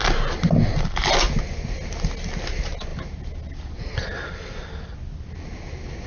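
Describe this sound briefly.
Gloved hands handling stiff trading cards and foil pack wrappers.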